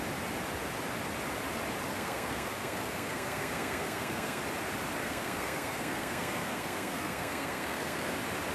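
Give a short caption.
Overflow water pouring down a sloped concrete dam spillway and foaming over rocks below: a steady rush of falling, churning water.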